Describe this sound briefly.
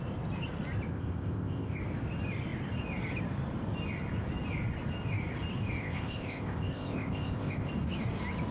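Outdoor ambience of small birds calling over a steady low background hum.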